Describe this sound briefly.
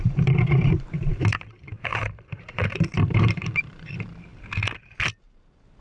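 Dirt bike rattling and clattering over a rocky trail, with branches scraping against the bike and helmet camera: irregular knocks and scrapes.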